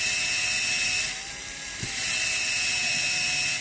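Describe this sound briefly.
Cordless drill running in a drill-guide stand, turning a core bit into a water-flooded plate.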